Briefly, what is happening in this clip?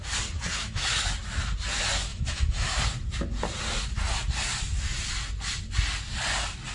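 Stiff-bristled deck brush scrubbing wet, soapy concrete in quick repeated strokes, with a couple of brief pauses.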